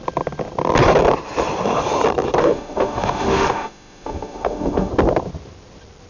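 Close scraping, rubbing and knocking handling noise on the model airplane's onboard minicam microphone, full of sharp clicks, which stops about five seconds in and leaves a steady hiss.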